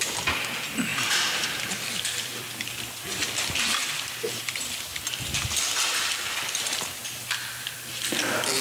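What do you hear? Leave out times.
Climbing rope and harness webbing rustling as they are handled, with irregular clicks and clinks of carabiners and metal rope devices, and faint voices in the background.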